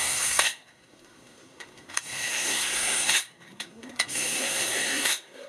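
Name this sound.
drill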